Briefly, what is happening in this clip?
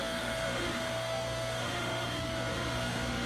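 Engines running steadily, a constant droning hum.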